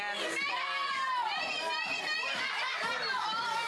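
A group of women onlookers shrieking and squealing excitedly, several high voices overlapping, with pitch sweeping up and down.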